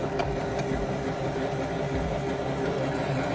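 Electric stand mixer running steadily as it whips egg yolks and sugar until creamy, a constant motor hum. Two faint ticks come within the first second.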